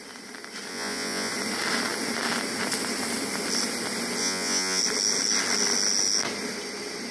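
DC TIG welding arc from a STAHLWERK multiprocess welder running steadily with a hiss and buzz, remelting a cratered weld on steel tube. The arc cuts off with a click about six seconds in, leaving a fainter steady hiss.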